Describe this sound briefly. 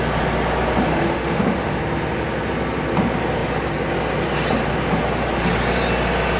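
John Deere 710D backhoe's diesel engine running steadily under varying load as the boom and bucket are worked out and back. Late on there is one sharp clunk.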